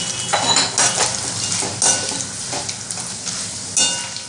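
Slotted steel spatula scraping and knocking against a steel kadhai, about once a second, as peanuts, coconut pieces and cashews are stirred in hot oil, over a steady sizzle of frying.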